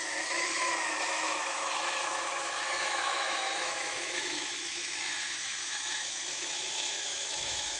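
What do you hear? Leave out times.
Small electric motor and gearing of an H0f model narrow-gauge locomotive whirring as it runs along the track, a faint whine that wavers in pitch.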